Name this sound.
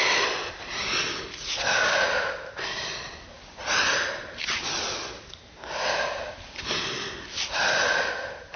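breathing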